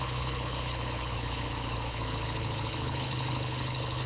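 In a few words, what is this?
motorcycle engine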